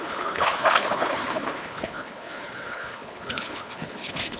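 African wild dogs giving faint, short, high-pitched chirping calls, a few at a time: the excited calling of the pack as meat is regurgitated for the puppies.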